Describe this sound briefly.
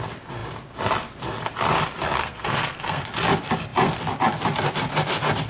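Long bread knife sawing back and forth through a loaf of bread, with a rasping stroke on each pass.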